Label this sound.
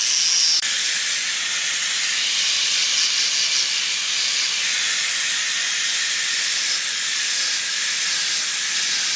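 hatchet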